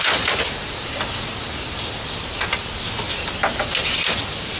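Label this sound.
bamboo strips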